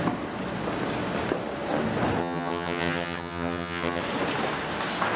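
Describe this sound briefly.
Liebherr R 950 Demolition high-reach excavator breaking up a building: a continuous crackling and crunching of concrete and falling rubble over a steady rushing noise.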